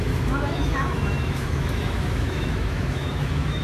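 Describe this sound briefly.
Steady low rumble of street traffic.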